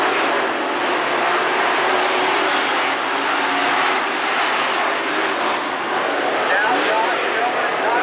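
A pack of dirt modified race cars running at racing speed, their V8 engines blending into one loud, steady sound. Individual engine notes rise and fall as cars go by.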